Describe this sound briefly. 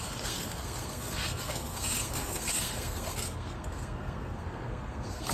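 Paper sticker sheets rustling and sliding on a tabletop as they are handled and shuffled, with a few light taps scattered through, over a steady low hum.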